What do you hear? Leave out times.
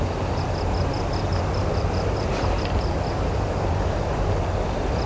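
Steady rush of a fast river current over stones.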